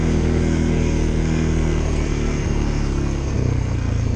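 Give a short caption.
CFMoto ATV engine running under way on a dirt track, steady and loud.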